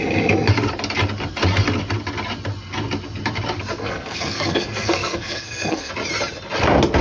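Small electric motor driving 3D-printed plastic gears, running with many small clicks and knocks. A loud knock comes about six and a half seconds in, followed by a short cut to silence.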